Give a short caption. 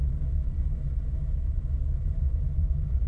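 Experimental ambient track.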